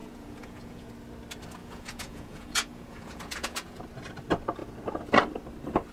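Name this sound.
hand tools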